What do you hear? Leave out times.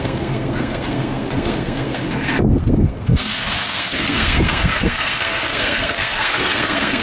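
Hot fish broth being poured from a large metal bowl through a wire hand sieve into a metal pot, the liquid splashing and running steadily.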